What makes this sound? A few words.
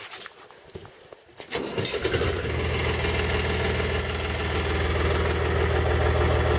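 tractor engine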